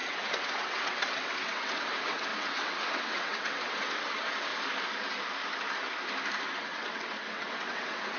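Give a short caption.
HO-scale model freight train running on sectional track: a steady rolling rattle of the cars' wheels on the rails, with light scattered clicks.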